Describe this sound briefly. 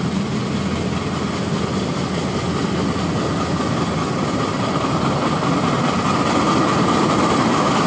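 Miniature 4-8-4 steam locomotive approaching under steam, its rhythmic exhaust beats and the run of wheels on the rails growing steadily louder.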